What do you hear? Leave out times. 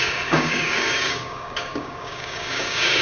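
A gouge cutting a spinning wood cylinder on a lathe.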